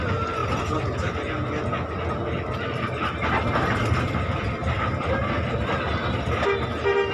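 Bus engine and road noise heard from inside the cabin at the front, a steady rumble. Near the end a horn sounds briefly.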